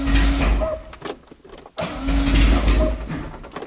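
Volkswagen Gol's starter cranking the engine in two bursts of about a second each, the engine not catching. It is a hard start on a cold morning.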